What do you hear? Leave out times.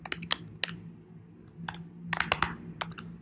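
Typing on a computer keyboard.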